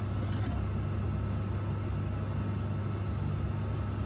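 Garage heater running with a steady low hum, with a few faint scrapes of a Stanley blade on the alloy sump plate in the first second.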